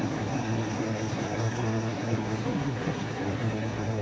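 Steady low electrical hum with a faint hiss: room noise of lab equipment or a fan, with no distinct event.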